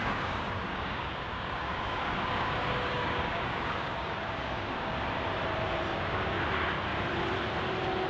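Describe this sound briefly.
Boeing 777 twin jet engines running with a loud, steady roar, carrying faint whining tones that slowly fall in pitch.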